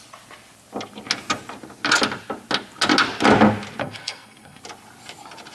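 Door card panel being handled against a Suzuki Jimny's rear door as its mounting bolts are started by hand: a run of clicks, knocks and scrapes, with the two loudest knocks about two and three and a half seconds in.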